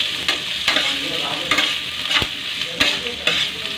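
Chopped onion, garlic and green chilli sizzling in hot oil in a kadhai, stirred with a spoon that scrapes and knocks against the pan several times.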